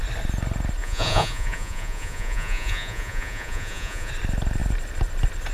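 Mountain bike rolling along a dirt trail, with wind rumbling on the handheld camera's microphone, a brief swish about half a second in and a few light ticks near the end.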